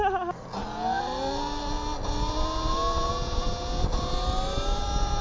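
Electric dirt bike motor whining, the pitch rising slowly and steadily as the bike gathers speed, over wind and tyre rumble.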